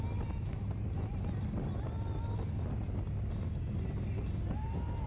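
Motorcycle engine running steadily at cruising speed, a constant low rumble under wind noise on the microphone.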